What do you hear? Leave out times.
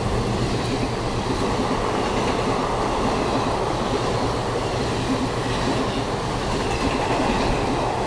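Passenger coaches of an Indian Railways express train running through a station at speed, a steady loud rush and rumble of wheels on the rails.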